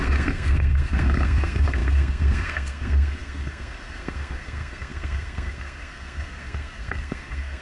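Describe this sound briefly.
River rapids rushing.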